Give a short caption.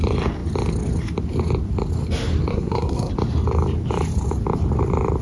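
Domestic cat purring with a low, steady rumble while being stroked close to the microphone, with soft rustling of fur under the hand.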